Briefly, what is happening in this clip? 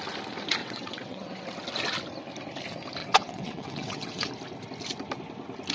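Hands sloshing and splashing in shallow muddy water.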